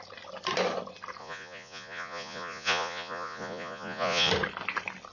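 A utensil scraping and knocking in a stone-coated cooking pot as chicken pieces are lifted out of thick tomato sauce, with wet sloshing of the sauce. There are three short bursts, the loudest near the end.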